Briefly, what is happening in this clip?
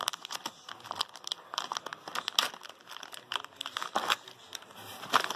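Clear plastic zip-lock bag crinkling and rustling as it is handled, with many irregular crackles.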